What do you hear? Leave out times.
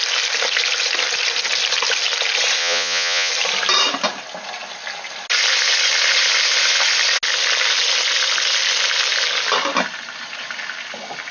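Whole chicken sizzling in hot oil in an aluminium pot. A few quiet knocks of handling come first.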